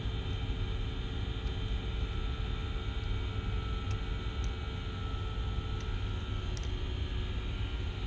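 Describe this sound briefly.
Steady drone of running machinery: a low rumble with several steady tones above it. A few light clicks of small parts being handled break through.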